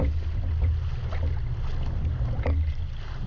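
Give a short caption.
Wind buffeting the microphone with a heavy, fluttering rumble as a small sailing dinghy moves through chop, with water rushing and splashing along the hull.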